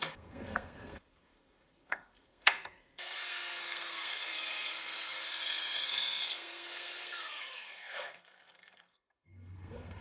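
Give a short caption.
Sliding miter saw (Metabo) cutting aluminum C-channel.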